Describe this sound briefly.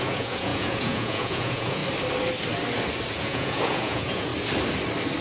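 Tea-box packaging line running: film overwrapping machines and their conveyors making a steady mechanical clatter of many rapid clicks.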